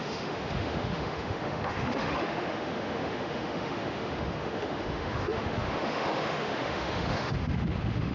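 Wind rushing and buffeting the phone's microphone over rippling river water, with stronger gusts near the end.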